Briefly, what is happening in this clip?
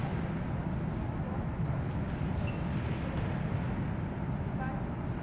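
Steady background noise of an indoor gym: an even low hum with hiss, no speech.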